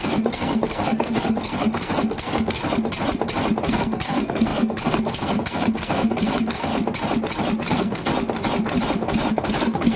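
Old Ruston Hornsby stationary diesel engine idling steadily, with a quick, even knocking beat under a steady low hum.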